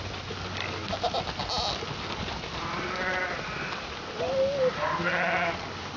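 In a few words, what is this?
sheep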